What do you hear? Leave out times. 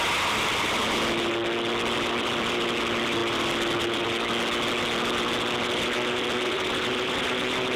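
Dodge Ram's 5.9 L Cummins turbodiesel running loud under load on a chassis dyno.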